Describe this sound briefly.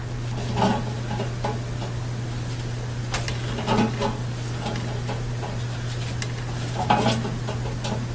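Dunlop saw set clicking as it is squeezed onto the teeth of a crosscut handsaw, setting one tooth at a time.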